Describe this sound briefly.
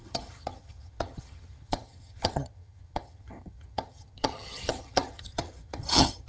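Marker tip tapping and scratching on an illuminated writing board as words are written by hand, an irregular run of short ticks and rubs.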